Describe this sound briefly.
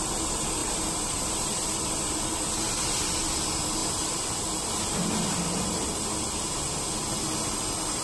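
GooDa TH-460NC twin-head duplex milling machine with two opposed face-milling cutters cutting opposite sides of a steel block at once: a steady hissing machining noise with a high whine over it.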